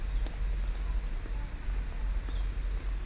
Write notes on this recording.
a humming house ventilation, passengers and some cars passing by the snow covered small street, international city scapes and social ambiences